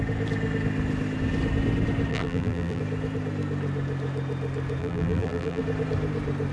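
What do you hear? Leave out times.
Nissan GT-R's 3.8-litre twin-turbo V6 starting up.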